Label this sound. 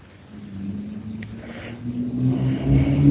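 engine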